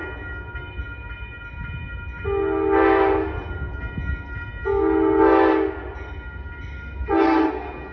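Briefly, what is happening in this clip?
Amtrak train's locomotive horn sounding a string of blasts for a grade crossing, mostly long with a couple of short ones, over the crossing's warning bell ringing steadily.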